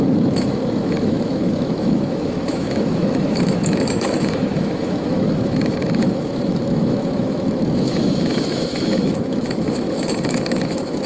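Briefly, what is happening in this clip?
Bicycle riding on a city street: a steady rolling noise from the tyres on the pavement, with sharp clicks and rattles from the bike several times over bumps, and street traffic mixed in.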